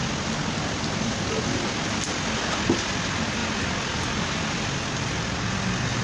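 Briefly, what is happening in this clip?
Steady, even hiss of background noise.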